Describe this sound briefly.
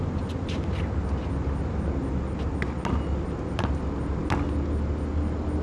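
Basketball bouncing on an asphalt court: a handful of sharp, irregular dribble bounces.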